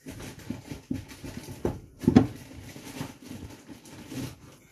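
Spice jars being rummaged in and taken down from a cupboard: irregular clicks, rattles and knocks of jars against each other and the shelf, with the loudest knock about two seconds in.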